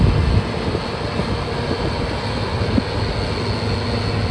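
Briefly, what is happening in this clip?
New Holland CX8080 straw-walker combine harvester running steadily while cutting, a continuous machine drone with a low hum underneath.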